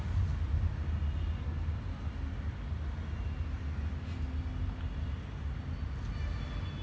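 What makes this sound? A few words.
rumble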